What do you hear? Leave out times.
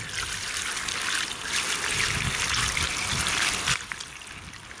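Water trickling and pouring steadily, as when a plant pot is watered by hand.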